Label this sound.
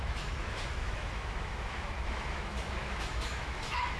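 dog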